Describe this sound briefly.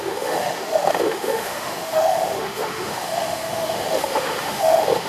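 Kärcher K3 electric pressure washer running, its high-pressure water spraying through the rotary patio cleaner onto paving slabs as dirt, algae and moss are blasted off. The spray noise is steady and wavers slightly in level.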